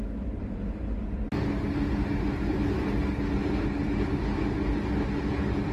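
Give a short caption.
Steady low rumble and hum inside a night-train sleeper carriage.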